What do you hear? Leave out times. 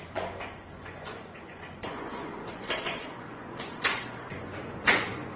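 Scattered light clicks and knocks of cable housing and hands working against a mountain-bike frame in a work stand, about ten in all.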